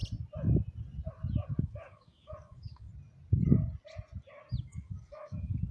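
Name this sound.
animal calls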